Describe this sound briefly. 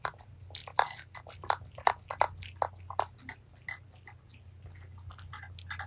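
A cat crunching dry food.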